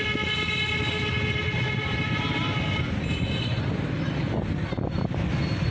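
A vehicle horn sounding one long steady blast of about three seconds, over the low running of an engine and street traffic.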